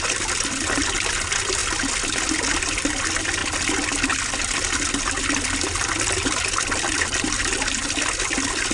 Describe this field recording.
A small fountain in the center of the Hévillers village.